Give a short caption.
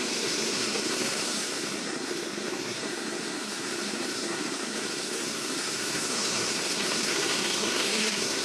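Fiat 665C crawler tractor's diesel engine running steadily.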